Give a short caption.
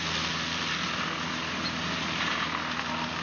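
Engine of a heavy machine running steadily.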